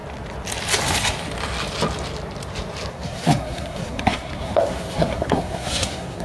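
Packaging being handled during unboxing: a brief rustle about a second in, then a handful of light knocks and taps, and another short rustle near the end.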